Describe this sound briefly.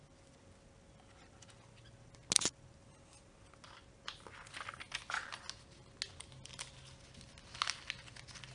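Clear sticky tape being pulled off a dispenser and torn, mixed with rolled paper tubes rustling and crinkling as they are handled and wrapped, in short sharp bursts with quiet handling between.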